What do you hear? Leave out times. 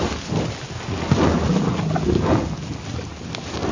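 American bison in tall grass giving about five low, drawn-out grunts.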